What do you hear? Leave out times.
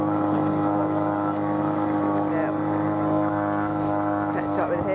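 Boat engine running at a steady speed under way: a loud, even, unchanging drone.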